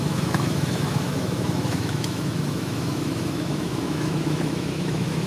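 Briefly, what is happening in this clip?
Steady low rumble of background noise.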